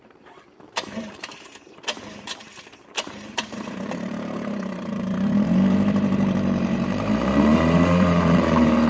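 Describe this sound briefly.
1964 Mercury Merc 60 two-cylinder, two-stroke 6 HP outboard being pull-started on the choke after two years unused. Repeated tugs of the starter cord come first.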